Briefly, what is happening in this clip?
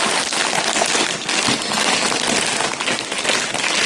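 Plastic candy wrapper crinkling and crackling as it is handled while a piece of a giant gummy sweet is broken off.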